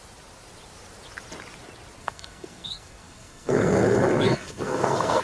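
Leopard growling: two short, rough growls about three and a half and four and a half seconds in, after a fairly quiet stretch.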